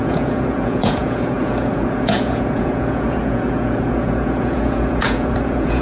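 Three sharp plastic clicks from the flip-top caps of seasoning containers snapping shut and open, the middle one loudest, over a steady low hum.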